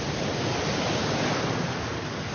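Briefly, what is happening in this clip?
Sea surf.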